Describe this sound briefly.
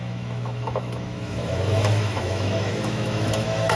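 A few scattered sharp metal clicks and taps from a wrench working on the control-arm bolts.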